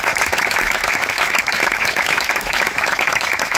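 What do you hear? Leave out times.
Audience applauding: many hands clapping at once, loud and steady.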